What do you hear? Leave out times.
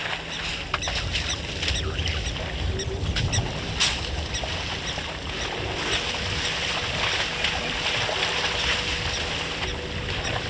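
Wild birds calling in the bush.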